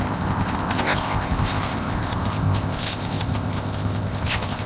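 Whole fish sizzling and crackling on a wire rack over a charcoal grill, with scattered short crackles over a steady low rumble.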